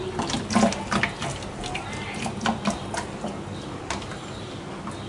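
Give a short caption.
Kitchen handling noise at a steel sink as a mesh strainer of drained instant noodles is moved: irregular light knocks and clicks, with some water sound.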